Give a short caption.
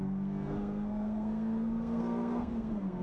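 Peugeot 206 S16's 2.0-litre 16-valve four-cylinder engine heard from inside the cabin under hard track driving.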